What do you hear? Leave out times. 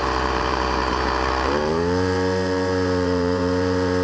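Poulan string trimmer's small two-stroke engine running while its carburetor adjustment screw is turned with a screwdriver.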